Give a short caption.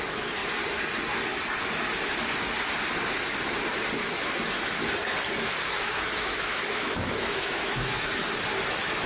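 Steady rushing hiss of a gas-fired soybean steamer. A few dull knocks come through it.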